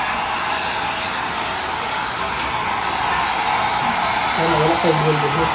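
Handheld electric hair dryer running steadily, blowing air onto a wet dog's coat with an even rushing hiss and a steady whine.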